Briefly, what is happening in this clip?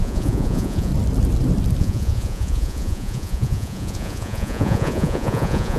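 Thunder rolling in two long rumbles over the steady hiss of rain.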